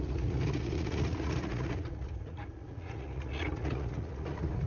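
Diesel engine of a Mack truck running steadily, easing off briefly about two seconds in before picking up again.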